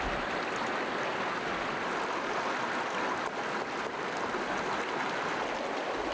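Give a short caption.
Shallow creek running over rocks: a steady rush of water.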